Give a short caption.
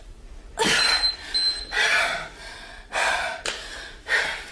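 A woman breathing hard during jump squats.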